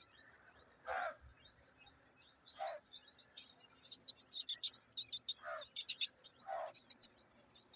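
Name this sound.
myna chick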